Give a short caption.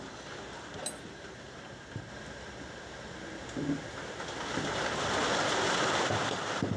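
Ring spanner and loose metal parts knocking sharply now and then against a car starter motor's housing as it is taken apart.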